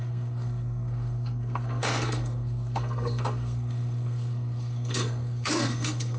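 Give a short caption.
A few knocks and clatters.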